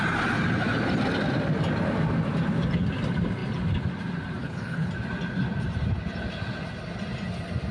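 Mitsubishi dump truck's diesel engine running loud as it drives past close by, then fading over the first few seconds as it moves away. A second truck's engine carries on more softly as it approaches along the road.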